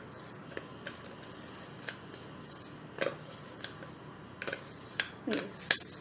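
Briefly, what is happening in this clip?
A silicone spatula scraping olive oil out of a plastic measuring cup.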